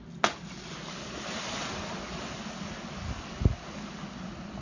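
Wind buffeting the microphone over open water, with the hissing spray of a cable-towed wakeboard cutting across the lake, strongest early on. A sharp click about half a second in and a low thump past the middle.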